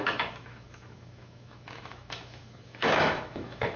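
Tin snips cutting through a plastic armor piece: a couple of short snips just after the start, then a loud sudden knock of hard plastic about three seconds in and a smaller one near the end.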